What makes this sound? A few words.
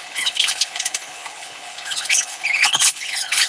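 brad nailer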